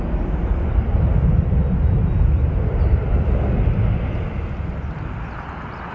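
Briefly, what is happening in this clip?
Airbus A330-300 twin-jet airliner on its takeoff roll with engines at takeoff thrust.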